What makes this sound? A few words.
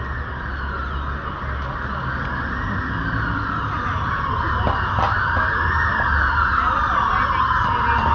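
siren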